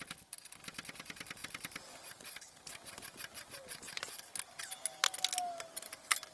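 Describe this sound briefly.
Ratcheting wrench clicking in quick runs as it turns the nut on a bearing press tool, drawing a new wheel bearing into its carrier.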